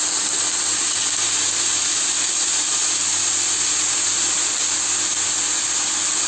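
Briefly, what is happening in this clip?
Chicken pieces and mixed vegetables sizzling in a frying pan.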